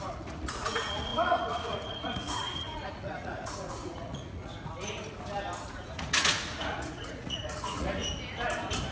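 A fencing bout on a strip: quick footwork and sharp clicks of blade and foot contact, the loudest single clash or stamp about two-thirds of the way through. A thin steady high tone sounds for about two seconds starting half a second in, and voices carry in the hall.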